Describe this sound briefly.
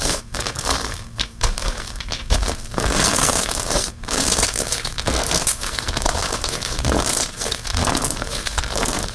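Cocomo Slime's 'Hot Choco Milk Block' slime being squeezed and kneaded by hand, giving a dense, continuous crackling and crinkling with a few brief pauses.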